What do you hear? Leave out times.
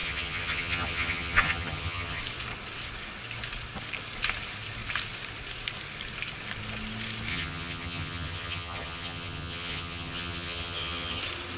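Mountain bike tyres rolling over a wet, muddy gravel trail: a steady crackling hiss with many small clicks and knocks.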